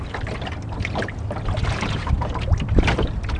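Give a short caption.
Water rushing and splashing irregularly against the hull of a small wooden sailboat under way, with wind rumbling on the microphone.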